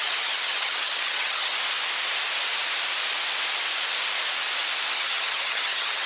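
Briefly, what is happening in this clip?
Steady rushing hiss of fast river water running through rapids.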